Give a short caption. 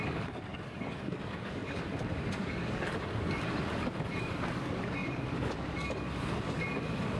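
Passenger coaches roll past on jointed track with wheels clicking.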